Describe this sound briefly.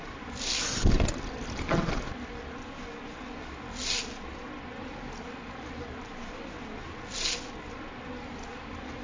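Experimental soundscape.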